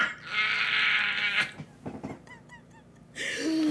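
A person's breathy, wheezing laugh, about a second long, with a honking quality. A few faint voice sounds follow, and speech starts again near the end.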